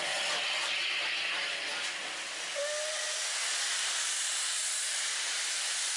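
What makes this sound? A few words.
steam locomotive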